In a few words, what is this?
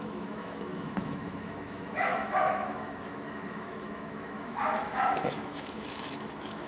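dog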